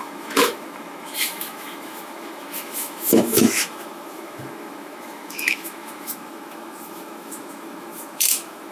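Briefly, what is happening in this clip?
Plastic cover of an Asakuki 500 ml essential oil diffuser being handled against a hard tabletop.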